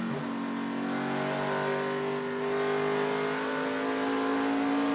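V8 engine of a NASCAR Chevrolet Silverado race truck running at racing speed, heard from its onboard camera. Its pitch dips briefly about a third of a second in, then climbs slowly and steadily.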